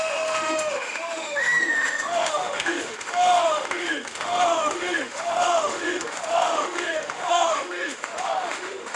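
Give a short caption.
Boxing crowd cheering and shouting in celebration of the winner: first long held calls.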